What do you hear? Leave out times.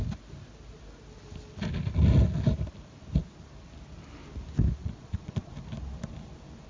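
Needle and thread being pulled through taut fabric and felt in an embroidery hoop.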